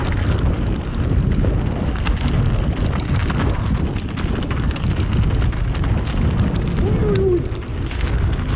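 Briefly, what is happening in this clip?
Mountain bike descending fast on a dirt trail: wind buffeting the onboard microphone over the rumble of tyres on the ground and the rattle of the bike over bumps.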